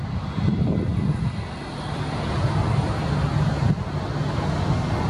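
Airbus A321's jet engines running at low taxi thrust as the airliner rolls and turns onto the runway before take-off: a steady low rumble, with a more even hum setting in about two seconds in. Wind buffets the microphone.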